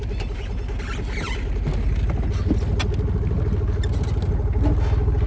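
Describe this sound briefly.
Tractor engine running steadily as it tows a wooden trailer, a continuous low rumble with a few sharp knocks and rattles from the trailer boards.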